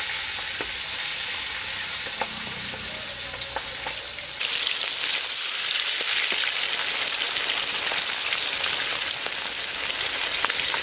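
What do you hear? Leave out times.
Pieces of salt-and-turmeric-rubbed fish frying in hot oil in a kadai, with a dense, steady sizzle.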